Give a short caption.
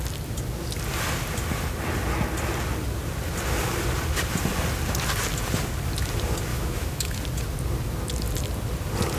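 Sponge-tipped makeup applicator wand stroked against the microphone.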